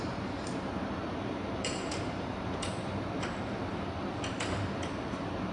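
Small metal clicks and taps of camera-cage parts being handled and fitted together: about nine sharp ticks at irregular intervals over a steady background hiss.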